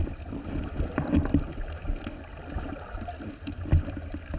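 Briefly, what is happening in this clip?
Muffled water sloshing and gurgling heard through an underwater camera's housing, with frequent small knocks and clicks.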